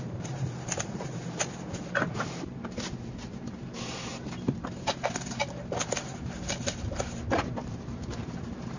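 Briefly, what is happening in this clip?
Dishes washed by hand at a kitchen sink: scattered clinks and knocks of plates, cutlery and pans being handled.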